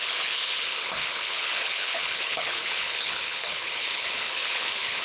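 Chicken strips sizzling in hot oil in a wok, a steady hiss, with a few faint taps of a metal wok spatula as the pieces are flipped.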